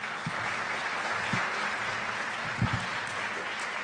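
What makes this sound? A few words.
applause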